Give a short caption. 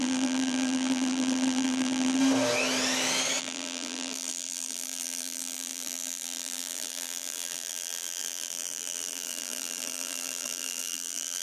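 A shop vacuum runs with a steady hum.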